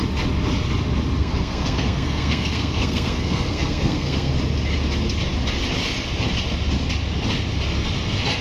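GEU-40 diesel-electric locomotive pulling a passenger train past at slow speed: a low engine drone with the wheels clacking over rail joints as the coaches roll by, the drone easing off near the end.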